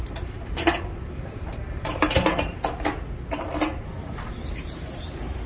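A run of sharp clicks and knocks over the first four seconds as the clasps on an APV PS 300 seeder's hopper lid are unclipped and the lid is lifted open, over a steady low hum.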